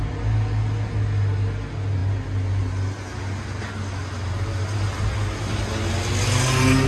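Steady low rumble of city traffic heard from the street, with a hiss that swells near the end.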